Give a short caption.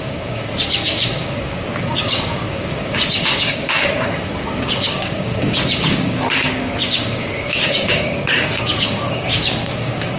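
Birds chirping.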